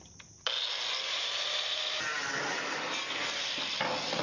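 An electric power tool cutting through a sheet of metal roofing panel: the cut starts suddenly about half a second in and runs on steadily as a harsh, high, grinding rasp.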